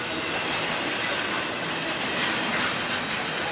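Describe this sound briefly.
Double-stack intermodal freight cars rolling past: a loud, steady noise of steel wheels running on the rails, with occasional sharp clicks from the wheels and well cars.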